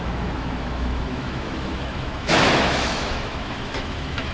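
City street traffic rumbling steadily, with a sudden loud hiss of air about two seconds in that dies away over about a second.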